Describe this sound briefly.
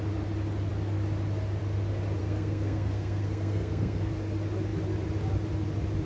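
Steady low droning hum with a constant hiss behind it, unchanging throughout.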